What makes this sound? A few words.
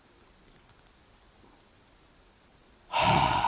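breath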